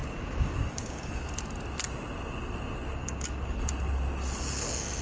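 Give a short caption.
Scattered small metallic clicks and clinks from fishing tackle being handled, over a steady low wind rumble on the microphone.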